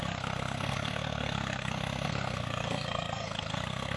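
Tractor engine running steadily at a low, even pitch.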